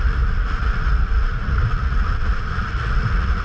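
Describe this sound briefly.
Toyota Corolla driven hard on a wet track, heard from a camera mounted outside on the car body: heavy wind buffeting over the engine and tyre noise.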